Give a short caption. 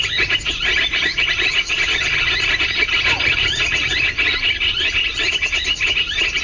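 A bird-lure recording played through a small speaker: a loud, dense, continuous chorus of high chirping calls.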